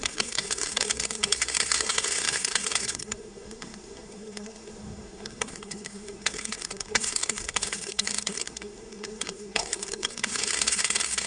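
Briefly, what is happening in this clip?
Dense sputtering crackle and hiss of dry lakebed mud melting into glass under a Fresnel lens's focused point of sunlight, throwing sparks, over a steady low hum.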